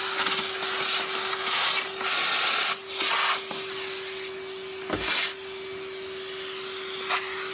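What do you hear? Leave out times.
Vacuum cleaner running with a steady motor whine.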